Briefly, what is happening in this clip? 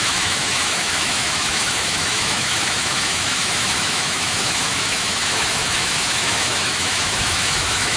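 Waterfall spilling down an andesite cliff, heard from just behind the falling water: a steady, even hiss of drops and thin streams splashing onto rock and into the pool. Now and then there is a brief low thump.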